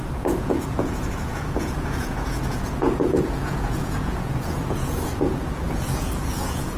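Marker pen writing on a whiteboard, with a few short taps of the tip against the board.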